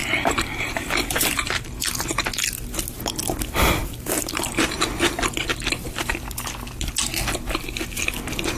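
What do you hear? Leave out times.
A person chewing a bite of deep-fried sushi roll.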